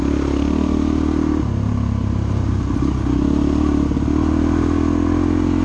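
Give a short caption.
Suzuki DR-Z400 dirt bike's single-cylinder four-stroke engine running off-road, its pitch rising and falling with the throttle.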